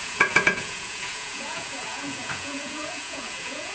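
Pork pieces sizzling and frying in oil in an aluminium pressure-cooker pot as they are browned, stirred with a wooden spatula. Three quick knocks of the spatula on the pot about half a second in, then a steady sizzle.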